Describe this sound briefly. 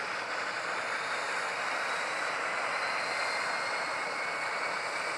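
A Tu-154M's jet engine spooling up.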